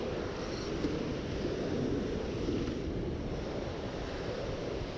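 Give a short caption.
Ocean surf breaking and washing against a lava-rock shoreline: a continuous rushing noise that swells a few times, with wind buffeting the microphone.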